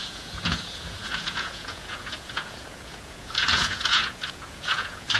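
Pen scribbling on paper: a run of short, scratchy strokes with a few sharper taps, loudest about three and a half seconds in.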